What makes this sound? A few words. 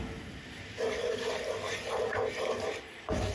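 spatula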